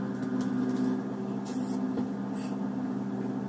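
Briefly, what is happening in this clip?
A steady low hum made of several held tones, swelling gently now and then, with a few faint clicks.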